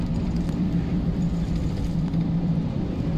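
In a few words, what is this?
vehicle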